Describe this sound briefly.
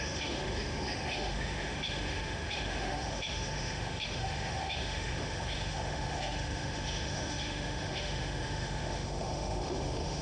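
Morning bush chorus of birds and frogs calling over a steady high insect drone.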